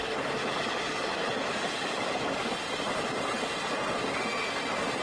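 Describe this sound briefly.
Train running along the track: a steady rumble of wheels on rails with clickety-clack and some wheel squeal.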